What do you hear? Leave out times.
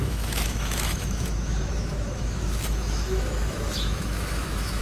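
A road vehicle passing close by.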